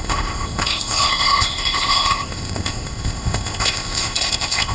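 A metal camp cooking pot being handled, giving a run of light clicks and clinks in the second half. Earlier, a steady high tone with overtones sounds for about a second and a half.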